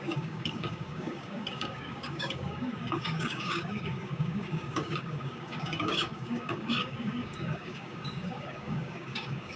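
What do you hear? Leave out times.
A metal spoon scraping and knocking against a stainless steel pan in irregular strokes while stirring grated coconut as it dry-roasts, over a faint steady hum.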